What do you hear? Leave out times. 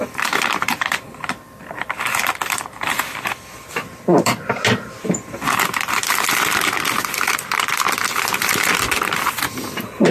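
A white plastic poly mailer crinkling and rustling as it is handled, cut along one edge with scissors, and torn open by hand, with irregular crackles throughout.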